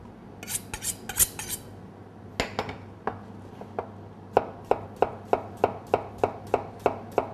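Chef's knife drawn a few times along a honing steel in quick scraping strokes. From about two and a half seconds in, the knife chops through an onion onto a plastic cutting board, settling into about three even chops a second.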